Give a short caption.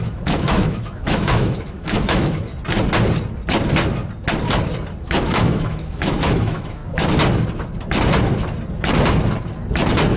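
Lowrider Cadillac hopping on its hydraulic suspension.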